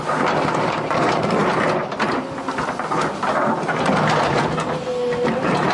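Excavator bucket grinding and scraping against reinforced concrete as it digs in under a slab, with a dense run of sharp cracks and crunches, over the machine's running engine.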